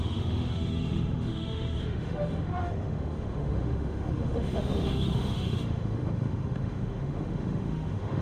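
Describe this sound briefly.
Street traffic: engines of auto-rickshaws, scooters and cars running close by.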